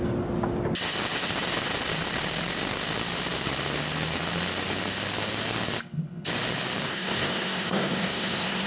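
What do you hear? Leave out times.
Home-built 220 lb thrust turbine jet engine being air-started: a few clicks.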